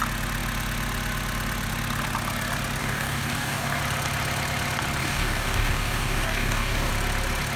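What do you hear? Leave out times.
Opel Astra H's 1.4-litre Z14XEP four-cylinder petrol engine starting.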